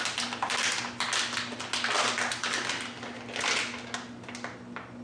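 Clear plastic packaging bag crinkling and crackling as hands pull and twist at it, trying to tear it open without a knife. The crackle comes in irregular bursts and thins out near the end.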